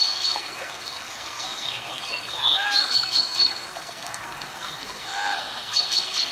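Birds calling over the steady rush of river water: short arched calls come in twice, around three seconds and five and a half seconds in, with quick high chirps in between.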